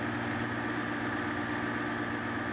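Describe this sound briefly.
Engine of a vintage Brill railcar idling steadily.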